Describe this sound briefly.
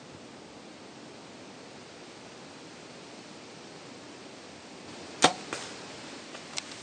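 Compound bow (Bowtech Destroyer 350) shot.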